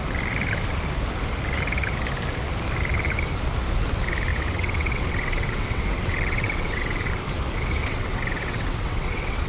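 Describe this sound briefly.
Frogs croaking in a chorus of short, repeated calls over a steady hiss of falling rain.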